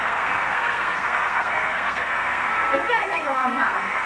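Handheld hair dryer running steadily, blowing on hair, a constant even hiss; a short spoken reply comes over it near the end.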